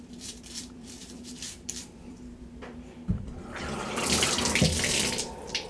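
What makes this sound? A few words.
faucet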